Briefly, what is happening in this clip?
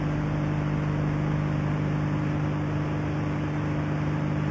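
Steady electrical mains hum with a constant hiss: the noise floor of an old analogue videotape recording. It does not change.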